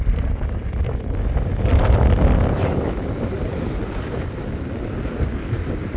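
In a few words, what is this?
wind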